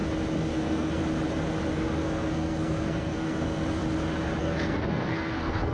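Jet jon boat's outboard jet motor running steadily at speed, with water rushing past the hull, and a couple of faint knocks near the end.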